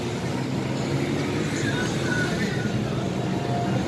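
City street traffic at a busy junction: motorcycle and car engines running past, with the chatter of a crowd mixed in.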